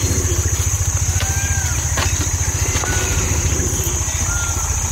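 Outdoor bush ambience: a constant high insect drone over a low steady hum, with a few short bird chirps about one and a half, three and four and a half seconds in.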